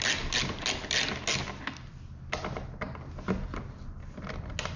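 Ratcheting screwdriver clicking as a screw is turned into a rivnut: a quick run of about five clicks a second for the first second and a half, then slower, scattered clicks.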